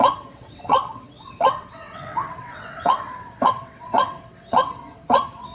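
White-breasted waterhen calling: a loud, harsh note repeated about every two-thirds of a second, with a brief break in the rhythm around one and a half seconds in.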